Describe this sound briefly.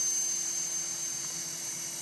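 Align T-Rex 450 Pro electric RC helicopter hovering low.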